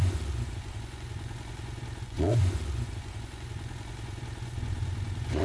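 Motorcycle engine idling with three quick throttle blips: one just after the start, another about two seconds in, and a third near the end.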